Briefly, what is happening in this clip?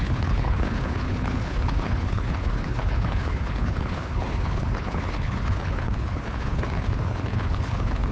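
Heavy rain falling steadily, with a low rumble underneath and two brief sharp ticks.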